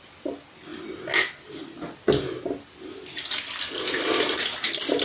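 Tap water running into a sink, starting about three seconds in, after two sharp knocks.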